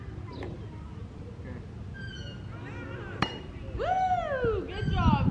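A pink youth softball bat strikes a pitched softball once about three seconds in, a single sharp metallic crack. A voice calls out right after with a long falling pitch, and faint distant voices come and go throughout.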